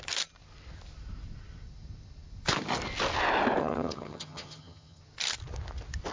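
12-gauge Maverick 88 pump shotgun firing a single mini buckshot shell about two and a half seconds in: one sharp blast with a rolling echo lasting over a second. Two sharp clacks near the start and another a little before the end are the pump action being worked.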